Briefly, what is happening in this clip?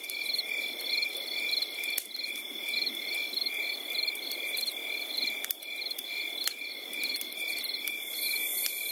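Insect chorus of crickets.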